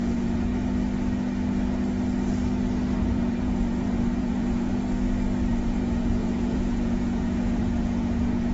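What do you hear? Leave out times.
Hands massaging a bare back: faint, soft rubbing of palms and fingertips over skin, coming and going in irregular swishes. Under it runs a steady low hum, the loudest thing heard.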